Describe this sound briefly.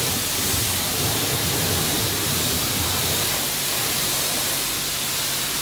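Car wash high-pressure spray wand blasting water onto a car body.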